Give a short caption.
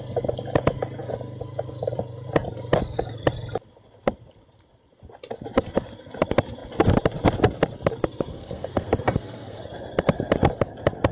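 Honda motorcycle engine running over a bumpy dirt track, with constant irregular clattering and knocks from the rough ride.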